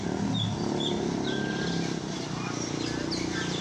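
Bus engines idling with a steady low rumble, with birds chirping now and then.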